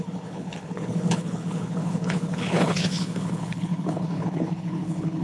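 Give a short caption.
Jeep Wrangler TJ's 4.0-litre straight-six petrol engine running at low revs as the Jeep crawls slowly over a log bridge, a steady low hum.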